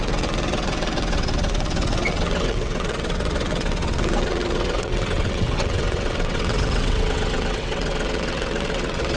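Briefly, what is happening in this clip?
Tractor diesel engine running steadily close by, pulling a mounted Lemken hydraulic reversible plough through the soil.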